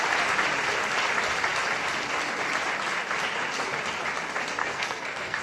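Audience applauding with dense clapping that slowly dies down toward the end.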